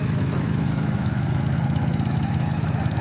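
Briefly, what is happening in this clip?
Small garden tractor engines running steadily at an even speed.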